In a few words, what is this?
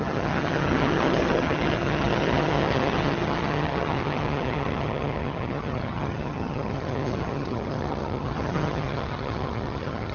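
ocean waves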